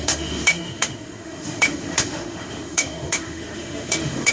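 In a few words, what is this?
blacksmith hammer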